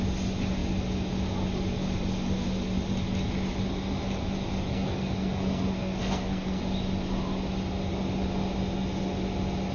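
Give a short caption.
Steady hum with a constant low tone from a Kawasaki C151 metro train standing at a platform with its doors open, its on-board equipment running while it waits.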